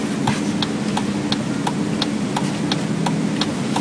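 A car's turn-signal flasher ticking steadily, a louder tick about twice a second with fainter ticks between, over the low steady hum of the idling car.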